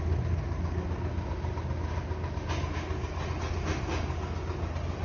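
A steady low machine hum, like an engine running, with scattered knocks and scrapes of building work over it.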